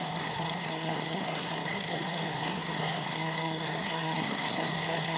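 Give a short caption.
Small twin-cylinder Stirling engine started with a flick of the flywheel.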